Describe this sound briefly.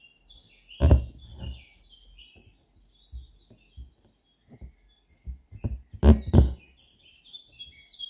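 Small birds chirping and twittering throughout.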